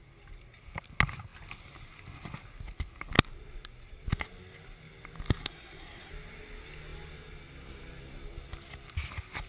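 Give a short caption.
Muffled motorcycle engine noise and wind rumble picked up by a chest-mounted action camera inside its housing, with scattered knocks and rattles.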